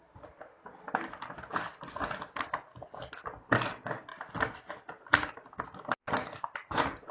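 Rummaging through a paper gift bag full of cosmetic products: paper crinkling and irregular clicks and knocks of plastic tubes and bottles against each other.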